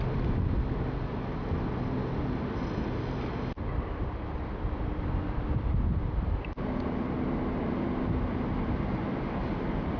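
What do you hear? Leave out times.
Wind buffeting the camera microphone: a low, rumbling rush that rises and falls in gusts.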